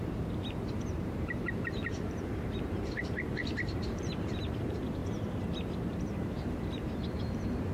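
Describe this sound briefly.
Northern mockingbird singing, mimicking other birds.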